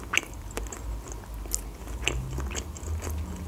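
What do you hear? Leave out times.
A person biting into and chewing a small burger, with many short mouth clicks and smacks scattered throughout.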